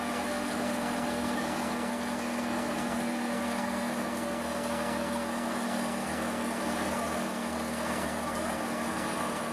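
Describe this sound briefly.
Diesel engine of a vintage railcar running steadily while the train travels along the line, heard inside the driver's cab: a loud, even drone with several held tones over rumbling running noise.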